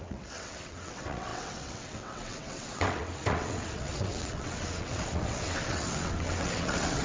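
Whiteboard eraser rubbing across a whiteboard in repeated quick wiping strokes, with a couple of sharper knocks about three seconds in.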